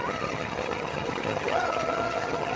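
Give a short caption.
Water gushing hard from an irrigation pipe outlet into a flooded rice paddy: a steady loud rush of water, with a child's voice calling out over it now and then.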